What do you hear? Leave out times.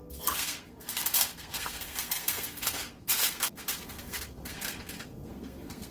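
Aluminium foil crinkling as it is pressed over a metal baking tray, in many short crackles.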